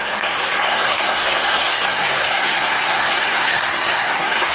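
Tofu sizzling as it fries in hot oil in a pot: a steady crackling hiss.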